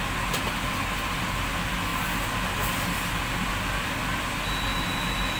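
A steady low machine hum under a constant rushing noise. There is a single faint click about half a second in, and a thin high whine comes in near the end.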